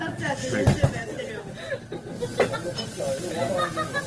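Voices talking, with two low thumps about a second in.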